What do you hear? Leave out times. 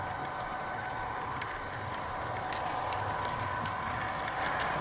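O-gauge model train running on its track: a steady hum from the model diesel locomotive, with the wheels clicking over the rails.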